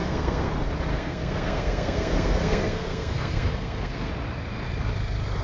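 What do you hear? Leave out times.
A quiet stretch with faint, evenly spaced high ticking.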